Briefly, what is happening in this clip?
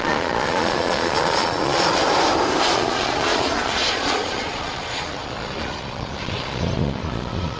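Twin-engine narrowbody jet airliner on final approach passing low overhead.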